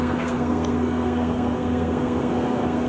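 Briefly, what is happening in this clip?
Cat compact track loader's diesel engine running steadily with a constant drone and hum, a few faint clicks over it.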